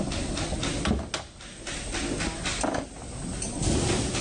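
Handling clatter: a few irregular knocks and clanks over a steady background noise.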